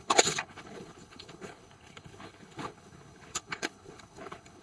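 A few light clicks and taps from handling a screwdriver as a T10 Torx bit is fitted into its handle. The loudest click comes a little under half a second in, with smaller ones a few seconds later.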